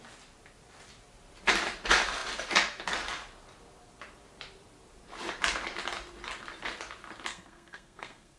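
Rustling and small knocks of a new ceiling light fixture being handled and taken out of its packaging, in two spells: one about two seconds in, the other from just past the middle to near the end.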